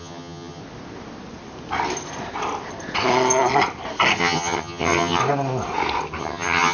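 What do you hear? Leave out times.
Bernese Mountain Dogs play-growling at each other while wrestling.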